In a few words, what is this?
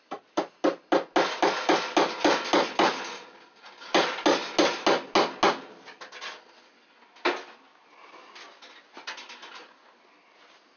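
hammer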